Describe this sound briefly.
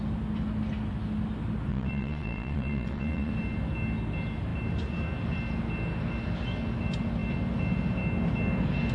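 BNSF GE ES44C4 diesel locomotive, its V12 engine rumbling steadily as it approaches at the head of a grain train.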